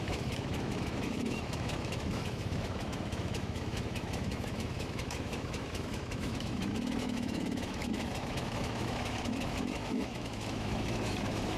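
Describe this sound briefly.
Enduro dirt bike engine running as the bike rides over a rocky trail, revs rising and falling.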